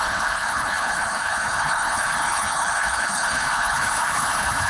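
Electric motors of a 1:15-scale RC crawler crane running steadily as its boom is raised: a high, wavering whine over a constant hum. The whine cuts off suddenly at the end.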